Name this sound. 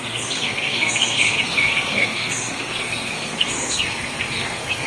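bird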